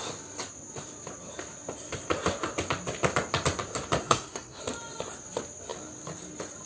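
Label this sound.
footsteps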